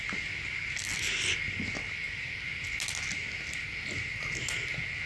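Clear glitter slime being squeezed and kneaded by hand: faint squishes and small crackling pops in a few short bursts, the loudest about three seconds in.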